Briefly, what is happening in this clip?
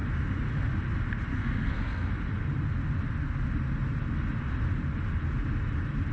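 Honda CT125 Trail motorcycle at a steady cruise: its single-cylinder engine running under heavy, unbroken wind rumble on the on-bike microphone.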